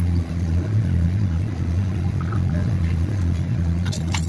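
Pickup truck engine running steadily, heard from inside the cab as a low rumble. Near the end come a few sharp clicks and jangles.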